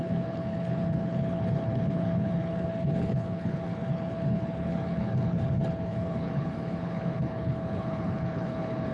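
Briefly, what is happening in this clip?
Cabin noise of an Embraer ERJ 145 taxiing at low power: a steady whine from its rear-mounted Rolls-Royce AE 3007 turbofans over an uneven rumble from the wheels and airframe.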